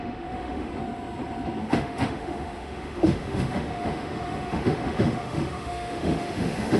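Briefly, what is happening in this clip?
Nishitetsu 3000 series six-car electric train pulling into the platform and slowing: its wheels clatter over the rail joints in rapid knocks.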